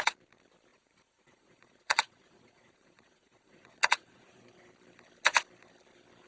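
Five sharp double clicks, each a quick pair, coming every one to two seconds over a faint low hum.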